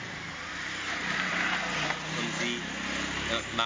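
Steady outdoor background noise, an even hiss with no clear single source, with faint voices coming in during the second half.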